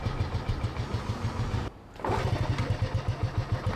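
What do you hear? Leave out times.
1978 Honda Z50's small single-cylinder four-stroke engine running on choke just after being kick-started, an even rapid putter.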